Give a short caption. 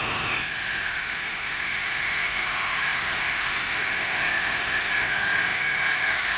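Handheld electric circular saw cutting across a thick wooden beam.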